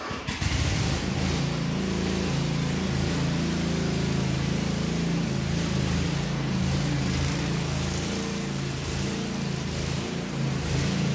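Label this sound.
lawn mower engine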